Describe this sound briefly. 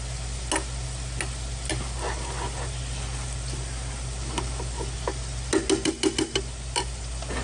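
Metal spoon stirring cooked rice in a stainless steel pot, with scattered scrapes and knocks against the pot over a steady low hum.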